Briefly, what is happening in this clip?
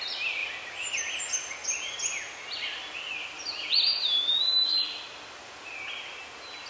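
Songbirds singing.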